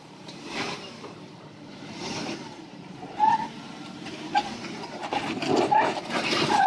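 Jeep Wrangler Rubicon crawling slowly over sandstone slickrock, its engine running low under a few swells of noise. Several short squeaks come through, mostly in the second half, as the tyres grip and scrub on the rock.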